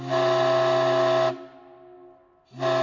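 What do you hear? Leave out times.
Crosby 8-inch chime steam whistle, an 1890s town fire-alarm whistle, blown on compressed air and sounding several notes together as a chord.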